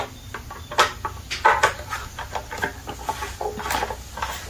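Light clicks and taps of a screwdriver and small screws being handled against the board's plastic fender and flight fin as the screws are set in, with three sharper knocks in the first two seconds.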